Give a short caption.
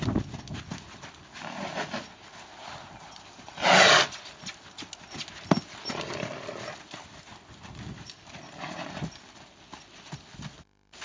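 Hoofbeats of a loose mare cantering over sand, thudding irregularly.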